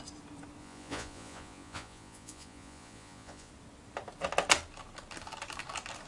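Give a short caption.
Small metal screws and a screwdriver clicking and tapping against a laptop's plastic bottom case and a metal parts tray, in several short bursts of clicks with pauses between.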